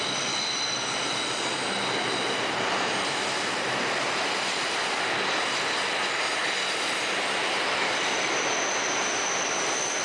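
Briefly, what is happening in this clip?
R142 subway train running out of a station along curved track, a steady loud rumble and rush of wheels and cars.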